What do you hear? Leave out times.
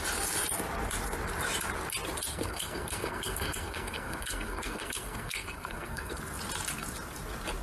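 Close-up chewing and biting of braised pork trotter, with many sharp, irregular mouth clicks.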